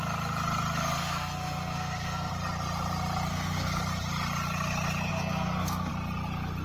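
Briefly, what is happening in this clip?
Husqvarna TF 544 power weeder's single-cylinder air-cooled diesel engine running steadily under load as the machine tills the soil.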